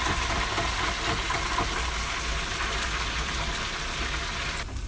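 Plantain pieces sizzling in the hot oil of an electric deep fryer: a steady hiss that drops away suddenly near the end.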